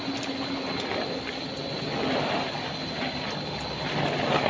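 Heavy rain falling steadily on a plastic tarp shelter, a continuous hiss, with a faint low hum underneath.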